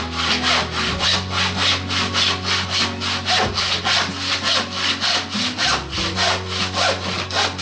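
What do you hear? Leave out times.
Hand saw cutting through a wooden board.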